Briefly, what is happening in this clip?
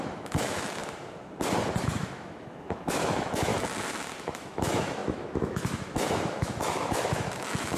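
Aerial fireworks bursting overhead.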